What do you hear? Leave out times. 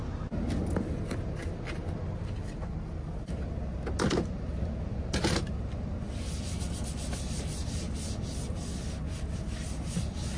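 Clean-up and handling noises in a truck's sleeper cab: a paper napkin wiping a surface, rustling, and scattered knocks and clicks over a steady low hum.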